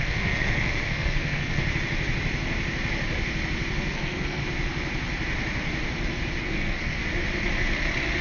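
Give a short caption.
Mercedes-Benz O 405 N city bus's rear-mounted diesel engine idling steadily.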